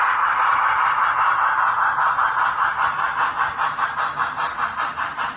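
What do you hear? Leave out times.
HO scale model freight train rolling along the track.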